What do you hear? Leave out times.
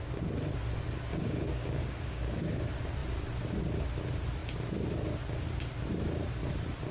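A cat purring faintly close to the microphone, swelling and fading in even waves with each breath.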